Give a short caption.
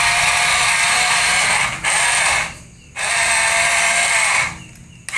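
Remote-control toy excavator's small electric motors and plastic gearboxes whirring as it drives and turns.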